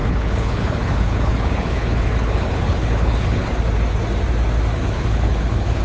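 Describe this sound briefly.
Vintage tractor engine running steadily with a heavy low rumble.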